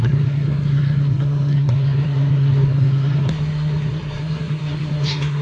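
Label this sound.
tuk tuk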